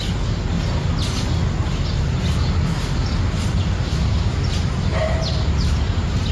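Outdoor ambience: a steady low rumble with faint, brief bird chirps scattered through it, one short call a little past the middle.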